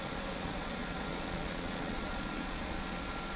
Soundscapes > Indoors
Industrial plant atmos 4 of 4
Field recording (4 of 4) of an industrial water plant containing electric pumps and water purification equipment. Recorded with Tascam DR-05